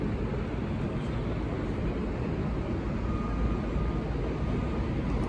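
Steady low rumble and hiss of an elevated subway station, with a faint thin steady tone coming in a little past halfway.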